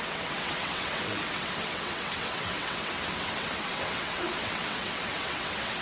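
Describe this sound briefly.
Heavy downpour of rain and hail in a hailstorm.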